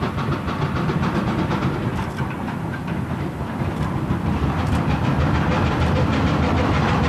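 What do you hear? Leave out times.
Replica 1860s 4-4-0 steam locomotive working toward the listener through a stone tunnel, its rapid rhythmic exhaust chuffs growing steadily louder as it approaches.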